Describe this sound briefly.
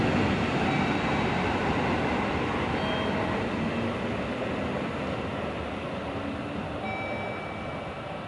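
A JR Hokkaido 721 series electric train pulling out of the station and running off, its wheels and running gear rumbling past.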